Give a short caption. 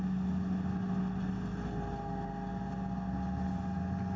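John Deere 7750i forage harvester and a New Holland tractor running steadily under load while the harvester chops grass into the tractor's silage trailer, a continuous loud machine drone.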